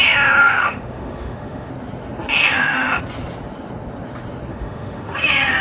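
Domestic cat meowing three times, each call under a second long and a couple of seconds apart.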